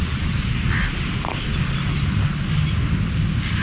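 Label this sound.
crow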